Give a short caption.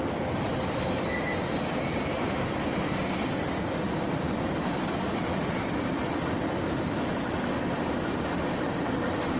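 Mixed freight train cars rolling past, a steady rumble of wheels on rail that slowly fades as the train clears.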